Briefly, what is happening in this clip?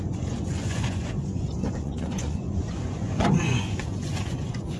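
Eating and handling noises: paper napkin and cardboard food box rustling and crinkling, over a steady low hum.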